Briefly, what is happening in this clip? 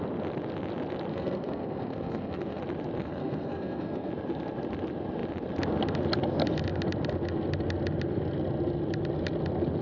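Steady wind and tyre rush on the microphone of a road bike's action camera at speed, with scattered sharp clicks and rattles from the bike.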